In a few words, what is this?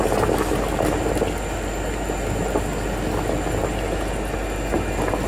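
boiling syrup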